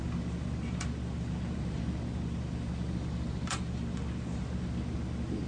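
A few light clicks of small plastic toy game pieces being handled and set down on a table, one about half a second in and the loudest near three and a half seconds in, over a steady low hum.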